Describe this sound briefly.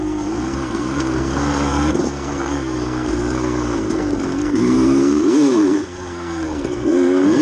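KTM dirt bike engine being ridden hard, revving up and dropping back again and again as the throttle is opened and shut through the gears.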